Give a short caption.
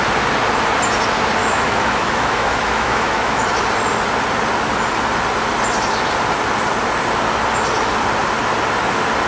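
Steady hiss of distant road traffic.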